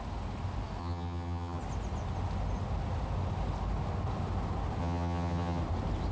Walking Festival of Sound
13 October 2019
Under metro bridge, rain, tweeting brids, LNER train
England, United Kingdom, 13 October 2019